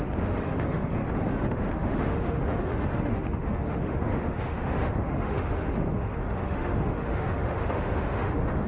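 Wind buffeting the microphone: a loud, steady rumble of wind noise with no break.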